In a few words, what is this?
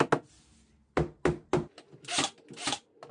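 brad nailer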